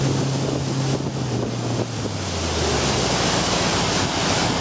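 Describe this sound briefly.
Motorboat engine running steadily at towing speed, with water rushing past the hull and wind on the microphone.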